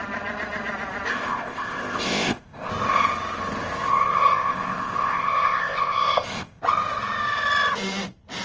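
Power drill cutting a hole through the plastic wall of an IBC tote tank for a pipe seal. It runs at a steady whine in stretches, stopping briefly and restarting three times.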